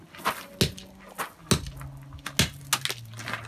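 Claw hammer striking a broken Fitbit on gravel: three hard blows about a second apart, with lighter knocks between them.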